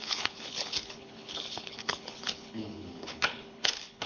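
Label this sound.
handling noise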